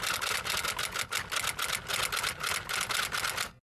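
Typewriter keys clacking in a fast, uneven run of about seven strokes a second, stopping suddenly near the end.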